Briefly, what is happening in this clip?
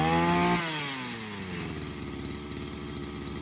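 Husqvarna 541RS brush cutter's 41 cc two-stroke engine being pull-started for a test run.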